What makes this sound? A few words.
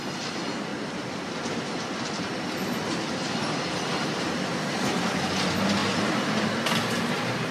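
electric locomotive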